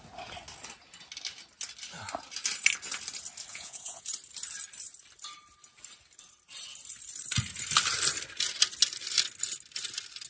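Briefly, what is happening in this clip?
Fishing gear being handled: rustling from clothing and a bag, broken up by light metallic clinks. The sounds come and go, with a couple of short quiet gaps.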